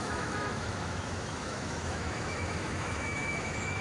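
Steady road traffic noise as a motor tricycle and then a minibus drive past, engines running.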